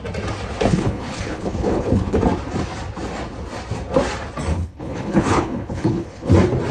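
Cardboard box being handled and pulled open: flaps rubbing and scraping, with scattered light knocks, a louder one about three and a half seconds in and the loudest near the end.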